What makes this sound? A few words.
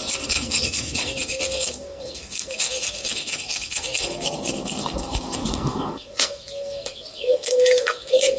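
knife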